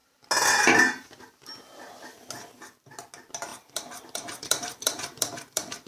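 A loud metal clatter about half a second in, then a spoon scraping and clinking against a stainless steel saucepan over and over as it stirs thick cooked oatmeal.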